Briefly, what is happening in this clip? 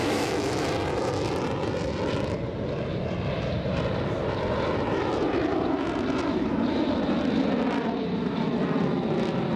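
F-16CJ Fighting Falcon's single jet engine as the fighter manoeuvres overhead: a loud, steady rush of jet noise whose tone sweeps up and down as the aircraft passes and turns.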